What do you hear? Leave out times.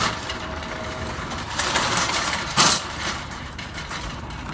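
Shopping cart rattling and clattering as it rolls across parking-lot pavement, with frequent knocks and louder spells. A faint chord of steady tones comes and goes a few times.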